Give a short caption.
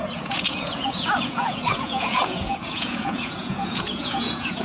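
Birds chirping and twittering.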